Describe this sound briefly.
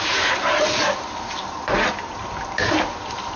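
Plastic spatula scraping and tapping against a non-stick wok in quick strokes as prawns are stirred and tossed, over a steady sizzle of frying.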